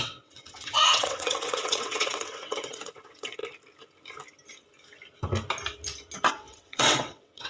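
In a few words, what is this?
liquid pouring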